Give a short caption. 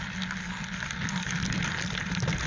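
29er mountain bike rolling over a dirt and gravel trail: steady tyre noise with frequent rattles and knocks from the bike as it goes over bumps.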